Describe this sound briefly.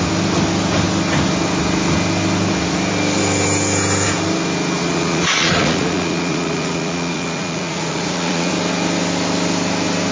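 A plastic injection moulding machine's hydraulic unit humming steadily.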